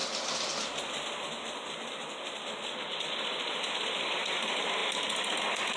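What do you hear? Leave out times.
LGB G-scale model train running on brass track: a steady electric-motor whir with rapid clicking of wheels on the rails, growing louder as the train comes close and passes by.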